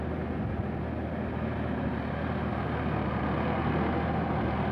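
Sonalika DI-50 RX tractor's diesel engine running steadily at an even pitch as the tractor drives through a flooded field.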